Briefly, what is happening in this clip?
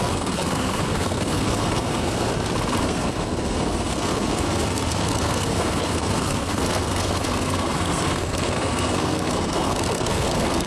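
Honda TRX 350 ATV's single-cylinder four-stroke engine running steadily while the quad is ridden through powder snow.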